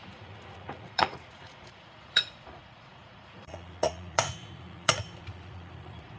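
A metal fork clinks against a ceramic bowl twice while mashing bananas. Then an egg is knocked three times in quick succession on the rim of a stainless steel mixing bowl to crack it, each knock making the bowl ring briefly.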